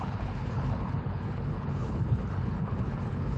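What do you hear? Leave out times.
Steady road and engine noise inside a car's cabin while it travels at freeway speed.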